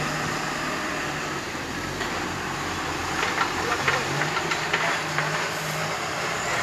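Loaded tipper truck's diesel engine running steadily as the truck drives slowly away. A cluster of sharp knocks and clatters comes about halfway through.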